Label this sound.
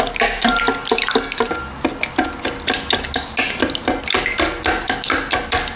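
whisk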